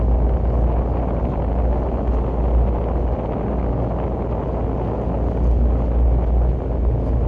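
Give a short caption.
Motorboat's outboard engine running steadily, a low hum under wind rumbling on the microphone.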